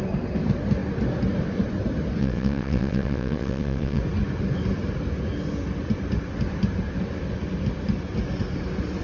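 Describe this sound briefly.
Class 458 Juniper electric multiple unit rolling slowly past, a steady hum of its running equipment over the noise of wheels on rail.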